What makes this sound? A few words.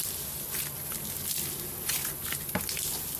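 slime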